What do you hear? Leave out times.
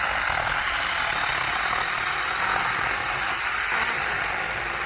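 A New Huing 4-inch battery-powered mini chainsaw cutting through a tree trunk.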